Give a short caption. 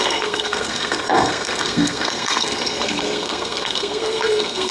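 An egg frying in hot fat in a skillet.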